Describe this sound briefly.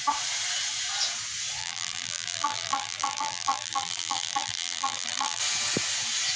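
A chicken clucking in short, repeated clucks.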